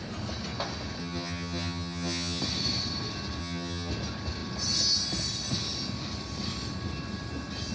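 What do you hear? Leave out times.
A slow freight train of tank cars, a gondola and autorack cars rolling past, with the steady rumble and clatter of wheels on rail.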